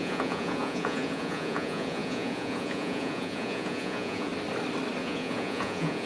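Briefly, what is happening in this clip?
Ragdoll kittens scrabbling on a plastic toy car: scattered light clicks and taps.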